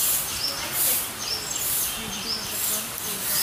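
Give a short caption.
Many birds chirping in a large tree: a steady chorus of quick, repeated, falling chirps.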